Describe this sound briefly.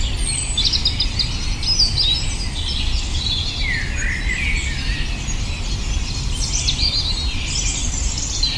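Woodland birdsong.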